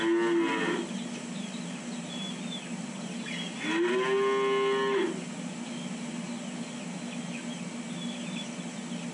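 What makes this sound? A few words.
calf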